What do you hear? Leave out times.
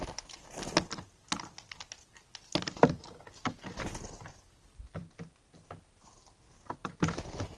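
Steller's jays coming and going at a pile of in-shell peanuts: wing flutters, taps and scratches of feet and bills on the surface, and peanuts knocking together.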